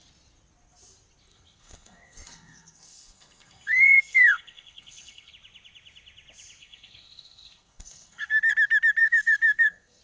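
Common iora singing: two loud arched whistles, rising then falling, about three and a half seconds in, then a faint fast trill, and near the end a loud run of rapid repeated notes, about ten a second for a second and a half. Faint chirps repeat about once a second underneath.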